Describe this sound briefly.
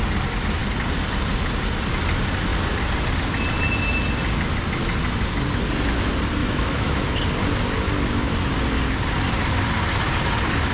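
Motorcycle engine running under way, its pitch rising and falling with the throttle, with steady wind and road noise on an action camera's built-in microphone.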